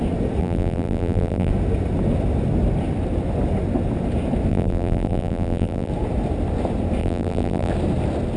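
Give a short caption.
Wind noise on the microphone of a GoPro mounted outside a moving Toyota 4Runner. It is a steady low rumble, with the vehicle's driving noise underneath.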